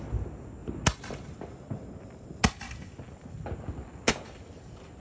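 Hand-held Roman candle firing, three sharp pops about a second and a half apart as it shoots its shots into the sky.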